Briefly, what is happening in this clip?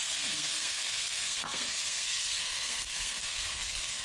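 Chopped onion and tomato sizzling in a wok over a wood fire.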